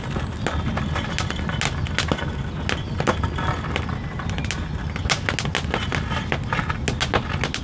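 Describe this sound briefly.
Wood campfire crackling.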